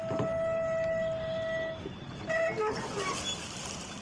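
A horn sounding one long steady note for about two seconds. A moment later come a few short, louder blasts that shift in pitch.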